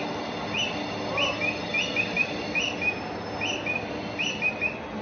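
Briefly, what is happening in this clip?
Squirrel calling.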